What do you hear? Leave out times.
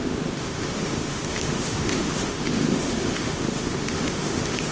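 Domestic cat purring steadily and close up.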